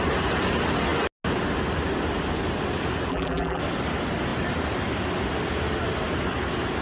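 Floodwater rushing in a torrent into a subway station, a loud steady rush of water. About a second in it cuts out abruptly for a moment, then a steady rushing noise goes on, a little duller.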